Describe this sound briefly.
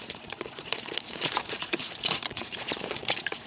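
Birds pecking and scuffling at scattered feed: a busy patter of small clicks and rustles.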